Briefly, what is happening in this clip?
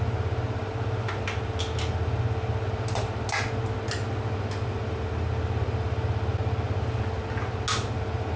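Kitchen clinks and taps from a glass jar of curry powder being opened and handled: a handful of sharp clicks.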